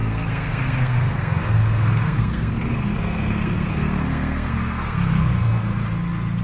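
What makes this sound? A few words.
vehicle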